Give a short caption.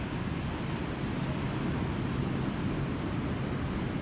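Steady rushing wash of ocean surf on a sandy beach, with no distinct single waves standing out.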